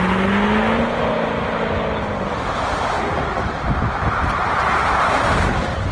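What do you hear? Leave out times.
Sports cars accelerating hard away along a highway.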